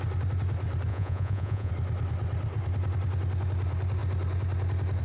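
Cruiser motorcycle engine running at low revs as the bike rides slowly, with a steady, fast, even low pulse.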